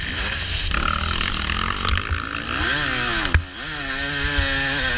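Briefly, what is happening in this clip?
Motocross dirt bike engine revving hard and falling off again and again as it is ridden through the gears, heard from a helmet camera over heavy wind rumble.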